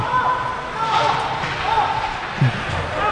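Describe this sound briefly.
Indoor ice rink ambience during live play: faint, echoing voices of players and spectators with a few dull thuds from the play on the ice.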